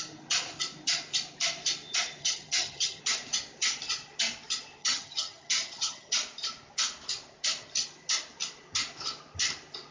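Rhythmic rasping or scraping strokes, about three a second, keeping an even pace. The longest and loudest stroke comes near the end.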